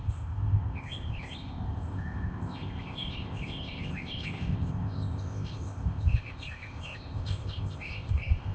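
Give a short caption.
Small songbirds chirping and singing in short, repeated high phrases throughout, over a steady low rumble of background noise with a few dull thumps.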